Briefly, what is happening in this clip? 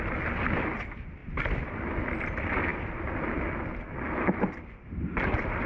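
Wind rushing over the camera microphone and mountain-bike tyres rolling fast over a dirt trail and wooden berm, a steady rushing noise that dips briefly several times.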